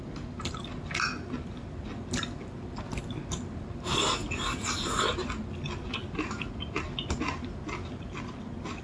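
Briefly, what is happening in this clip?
A person slurping kimchi udon noodles and chewing them, with several loud slurps spread through and quieter wet chewing between.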